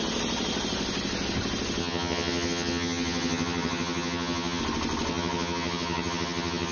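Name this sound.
generator engine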